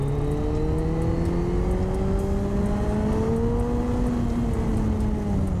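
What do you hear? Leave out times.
Motorcycle engine pulling hard under acceleration.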